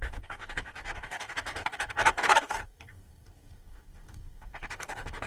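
A fluted plastic round cutter pressed and worked through a flour tortilla on a wooden board: faint dry scratching and rustling, loudest a little after two seconds, dropping off around three seconds and picking up again near the end.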